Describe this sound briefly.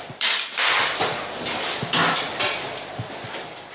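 Dishes and cutlery clinking and knocking at a table: a few sharp knocks.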